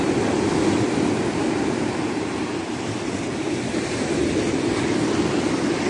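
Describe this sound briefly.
Small surf breaking and washing up the sand at the water's edge.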